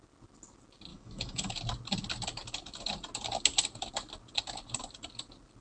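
Typing on a computer keyboard: a fast run of key clicks that starts about a second in and stops shortly before the end.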